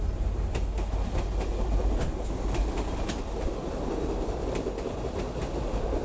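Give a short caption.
Coaches of a Ferrovías passenger train rolling past close by: a steady rumble of steel wheels on the rails, with irregular sharp clicks and knocks as the wheels cross the rail joints.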